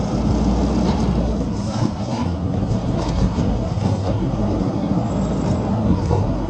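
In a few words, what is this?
garbage truck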